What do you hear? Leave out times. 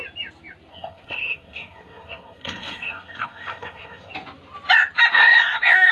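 Aseel chickens calling.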